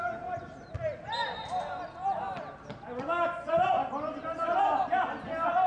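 Players' voices shouting and calling to one another on the pitch during open play, in short bursts that grow louder and more frequent towards the end. A short, high, steady whistle-like tone sounds briefly about one and a half seconds in.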